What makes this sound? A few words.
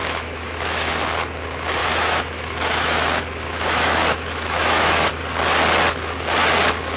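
radio static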